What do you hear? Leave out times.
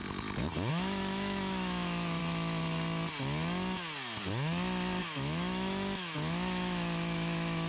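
Two-stroke chainsaw revving.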